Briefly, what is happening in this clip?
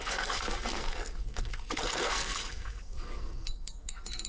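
A hooked brown trout splashing at the water's surface in four bursts as it is played close to shore. Between the later splashes comes a rapid run of clicks from the fishing reel. A low wind rumble on the microphone runs underneath.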